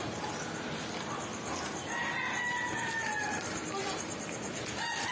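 A rooster crowing: one long drawn-out crow about two seconds in, and a second crow starting near the end.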